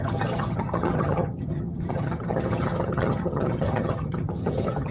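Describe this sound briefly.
Bathroom faucet running steadily into the sink while water is scooped from it by cupped hand to drink.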